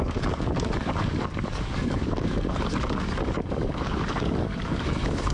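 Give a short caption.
Santa Cruz Megatower full-suspension mountain bike riding down a leaf-covered dirt trail: wind rushing over the microphone and tyres rolling over dry leaves and earth. Frequent short clicks and knocks come from the bike over bumps.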